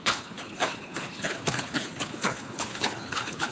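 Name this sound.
horse hooves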